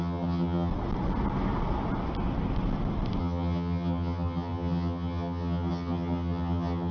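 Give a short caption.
Steady road and engine rumble of a moving car recorded from inside by a dashcam.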